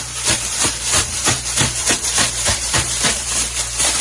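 Plastic bag of chicken pieces and karaage coating flour shaken by hand, crinkling in regular shakes about three a second, then stopping about three seconds in.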